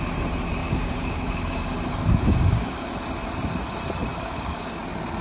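Truck-mounted crane's engine running steadily while it holds the boat up in lifting straps, with a brief louder low rumble about two seconds in.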